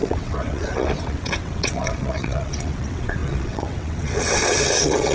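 Close-up mouth sounds of someone biting and chewing wax candy, with small wet clicks and smacks. From about four and a half seconds in, a louder, denser stretch of crunchy chewing.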